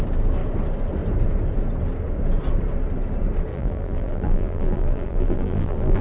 Somewhere between Tashkent and Bukhara, Uzbekistan - Night train
the night train!